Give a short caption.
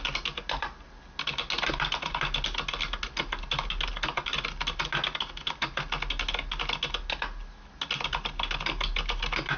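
Typing on a KBDfans Tofu 60% aluminium mechanical keyboard fitted with lubed Zilent V2 silent tactile switches (62 g) on an aluminium plate, with GMK keycaps.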